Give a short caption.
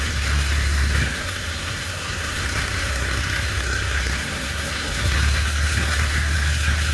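Lego two-cylinder vacuum-powered piston engine running under load through its three-speed dog-clutch transmission, over a steady hiss and a steady tone. Its low running note drops out briefly several times as it goes through the gears.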